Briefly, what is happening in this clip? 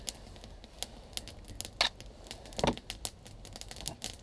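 Sparse light scrapes and clicks.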